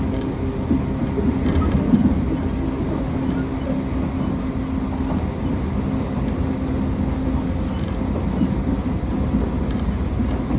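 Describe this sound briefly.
Electric train running, heard from inside the carriage: the hum of its Toshiba permanent-magnet synchronous traction motors and inverter over steady wheel-and-rail noise.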